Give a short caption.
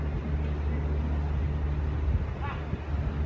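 A steady, loud, low mechanical drone.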